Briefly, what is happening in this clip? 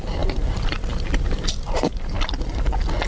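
Loud, continuous chewing of rice and sauced meat, with many short wet clicks and smacks, and a metal spoon scraping a plastic food container.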